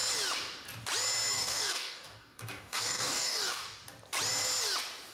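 Cordless drill run in four short bursts, each spinning up, holding a steady whine for about a second, then winding down.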